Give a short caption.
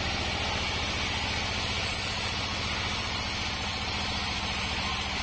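Homemade vertical band sawmill running with a steady hum, its blade sawing lengthwise through a wadang log as it is pushed along.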